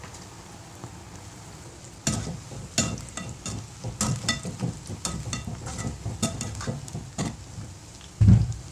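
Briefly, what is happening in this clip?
Cabbage pakoda sizzling as it deep-fries in hot oil in a metal kadai.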